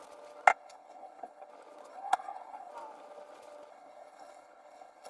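Handling noise from hands working hair dye through hair: a few short sharp clicks about a second apart in the first half, then only a faint steady hum.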